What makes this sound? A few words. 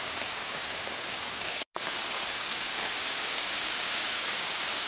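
hiss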